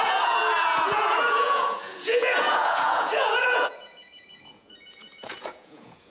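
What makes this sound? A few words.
telephone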